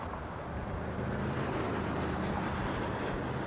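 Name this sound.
vehicle engine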